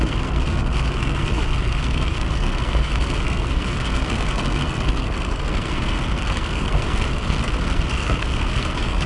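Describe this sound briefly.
Steady engine and road noise of a car driving at speed on a highway.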